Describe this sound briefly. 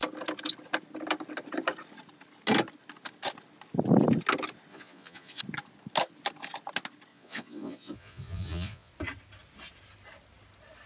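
Metal clamps being loosened and taken off a wooden frame in a clamping jig: an irregular run of clicks, clinks and rattles of metal clamp parts, with a few heavier knocks as pieces are moved.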